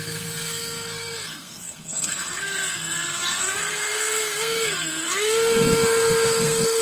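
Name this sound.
ducted fan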